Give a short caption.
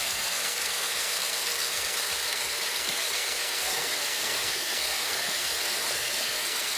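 Freshly rebuilt 383 Mopar big-block V8 idling steadily on a run stand, its exhaust going through 40-series Flowmaster mufflers.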